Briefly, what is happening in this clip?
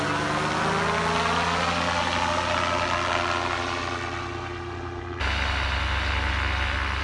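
A paramotor's two-stroke engine and propeller run at full noise as the machine flies overhead, the engine note sliding in pitch as it passes.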